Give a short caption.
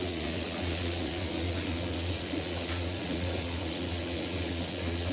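Water running steadily into a large plastic cistern tank as it is filled: a constant rushing with a low hum underneath, starting abruptly as the water is turned on.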